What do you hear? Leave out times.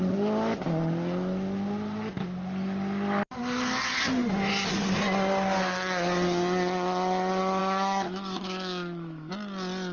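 Hillclimb racing car at full throttle.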